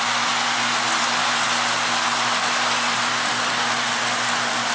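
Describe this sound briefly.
Electric model train running on its track: a steady rolling rush of wheels on the rails over a low, even motor hum.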